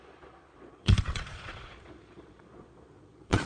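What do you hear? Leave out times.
BoomWow 'Ban Idiots Not Guns' firework cake firing.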